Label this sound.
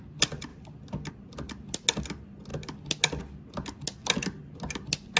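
spring mechanism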